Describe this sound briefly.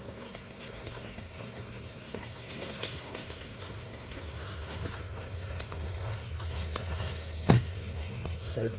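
A steady, high-pitched chorus of insects.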